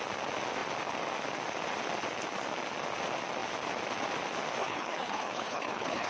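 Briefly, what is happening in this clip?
Heavy rain falling steadily in a downpour, an even hiss of rain on the ground and roofs.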